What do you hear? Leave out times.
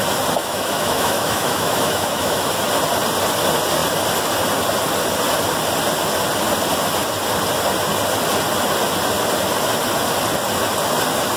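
A small creek waterfall, with white water rushing steadily over and between boulders into a pool.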